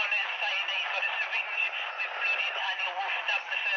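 Continuous speech, thin and tinny with no low end, the words indistinct.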